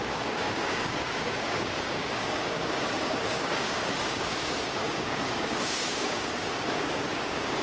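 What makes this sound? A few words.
subway train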